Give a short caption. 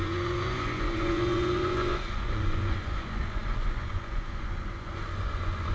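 Motorcycle engine running while riding, with steady wind and road rumble.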